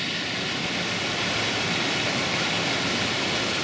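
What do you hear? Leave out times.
Waterfall: a steady rush of falling water.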